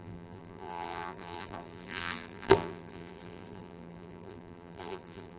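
A plastic drafting triangle scraping and sliding over drawing paper as it is repositioned, with a sharp click a little under three seconds in as it is set down. A short marker stroke scratches along its edge about five seconds in.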